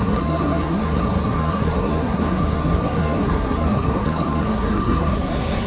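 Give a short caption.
Interior noise of a New Flyer D60HF articulated diesel bus running: steady drone and rumble from its Detroit Diesel Series 50 engine and running gear, with a constant high whine.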